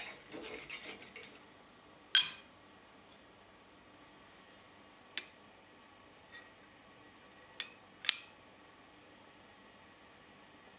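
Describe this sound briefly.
Hand filing on steel: a thin round file rasps in quick, irregular strokes through a drilled hole in a steel bar, beginning with a knock.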